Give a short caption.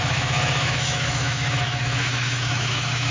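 EMD diesel locomotives' two-stroke engines pulling a fully loaded freight train away under load, a steady low engine drone at close range, with the loaded open wagons rolling past on the rails as the train goes by.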